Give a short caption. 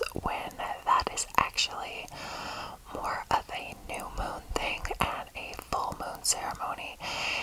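A woman's inaudible ASMR whisper, breathy and unintelligible, spoken right up against a microphone, with many small sharp clicks scattered through it.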